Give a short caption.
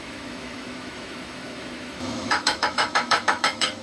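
Slag being knocked off a fresh 7018 stick weld on steel plate.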